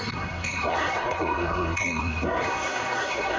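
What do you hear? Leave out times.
Freight cars of a Huron & Eastern train rolling past close by, a steady rumble of wheels on rail.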